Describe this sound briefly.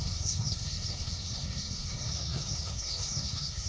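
Small birds chirping continuously in quick, high, falling notes over a steady low rumble.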